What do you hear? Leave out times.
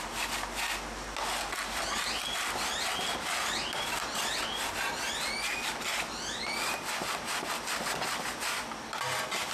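A bristle wheel brush scrubs a foam-covered alloy wheel in quick back-and-forth strokes, making a wet, rasping rub with brief squeaks now and then.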